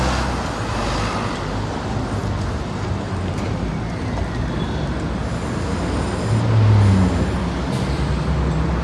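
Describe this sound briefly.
Street traffic with city buses and cars passing.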